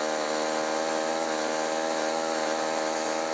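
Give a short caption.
Small gas engine of a Woodland Mills bandsaw sawmill running.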